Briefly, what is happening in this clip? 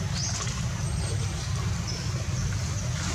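Outdoor woodland ambience.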